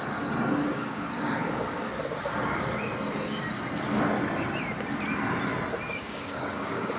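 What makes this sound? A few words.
birds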